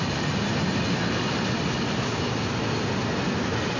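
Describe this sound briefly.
Freight train passing close by.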